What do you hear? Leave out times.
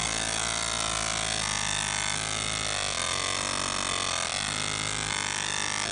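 Galvo laser marker engraving a hatch fill into a metal plate: a loud, continuous buzzing with shifting, sliding whine tones as the scanner mirrors trace the fill lines.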